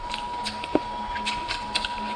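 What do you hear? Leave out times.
Close-miked chewing of red-braised pork belly: a scatter of soft, wet mouth clicks and smacks, a few of them sharper, over a faint steady high hum.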